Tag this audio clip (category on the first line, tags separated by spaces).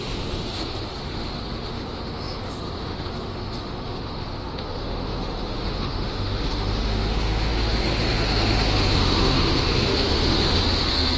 Sound effects > Vehicles
bus transportation vehicle